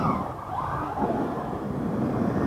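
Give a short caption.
Battery-electric RC cars driving on a dirt track: their motors whine up and down in pitch as they accelerate and slow, several times over, with tyres scrabbling on loose dirt.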